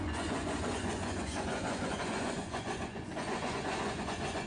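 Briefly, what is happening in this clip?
Norfolk Southern GE ES44DC diesel locomotive sounding its air horn in a long blast, a short blast and another long blast over the low rumble of its engine.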